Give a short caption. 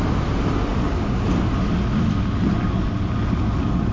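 Wind buffeting the microphone on a moving motorcycle, over a steady engine and road drone.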